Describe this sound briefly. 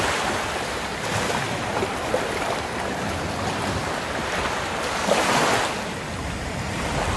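Sea waves breaking and washing up a sandy beach.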